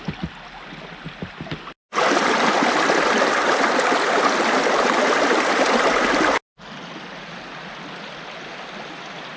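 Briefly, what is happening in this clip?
A small brook running and babbling steadily.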